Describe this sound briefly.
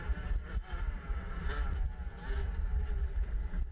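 65cc two-stroke youth dirt bike engine revving up and down as it is ridden hard over a rough trail, with heavy wind rumble and bumps on the helmet-mounted microphone.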